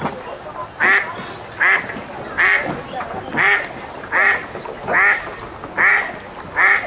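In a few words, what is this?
duck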